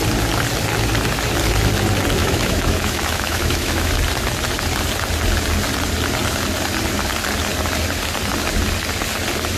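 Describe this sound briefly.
Steady rain falling, a dense patter of small drop ticks, with a low rumble underneath.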